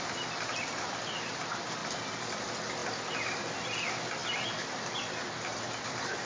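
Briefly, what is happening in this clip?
Soft, steady rain falling on trees, with small birds chirping on and off throughout.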